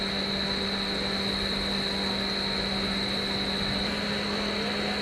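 Steady machine hum with a constant high-pitched tone above it, unchanging throughout.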